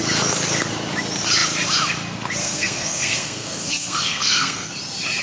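Long-tailed macaque screaming in a string of short, shrill cries, about one a second, while pinned down by another macaque: distress screams of a monkey being attacked.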